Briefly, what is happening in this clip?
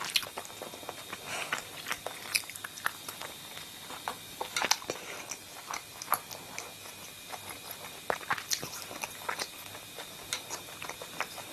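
A person chewing and biting into crisp pani puri with a full mouth.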